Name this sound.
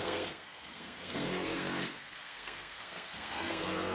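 demolition hammer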